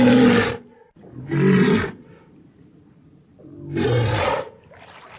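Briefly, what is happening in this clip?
Walrus calling.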